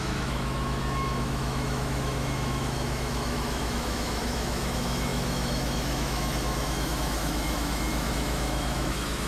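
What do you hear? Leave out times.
Wood-Mizer LT15 Wide band sawmill's engine running steadily while the band blade saws through a log, with a loud cutting hiss over the engine.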